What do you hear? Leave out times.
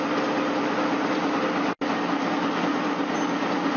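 Heavy CNC vertical mill-turn machine cutting a steel forging.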